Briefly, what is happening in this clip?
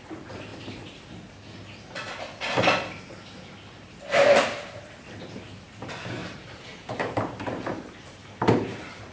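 Clatter and knocks of hard parts and tools being handled.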